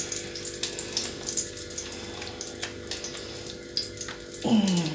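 Battered hake pieces frying in hot oil in a pan: a steady sizzling hiss with scattered small pops, over a steady low hum.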